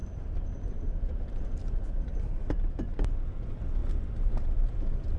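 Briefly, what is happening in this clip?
Puch G four-wheel-drive camper van climbing a steep gravel track, heard from inside the cab: a steady low engine and tyre rumble, with a few sharp knocks from the rough track.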